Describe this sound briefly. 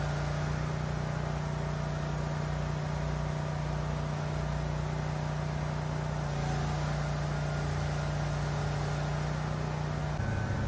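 An engine running steadily.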